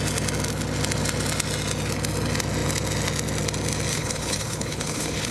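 Stick-welding arc from a cellulosic rod run downhill on steel pipe, crackling steadily over the even hum of an engine-driven welding machine; the crackle cuts off suddenly at the end.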